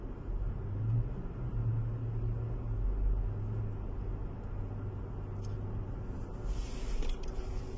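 Steady low rumble of a car's engine and tyres heard from inside the cabin while driving. Near the end there is a brief hiss and a sharp click as the phone filming is moved.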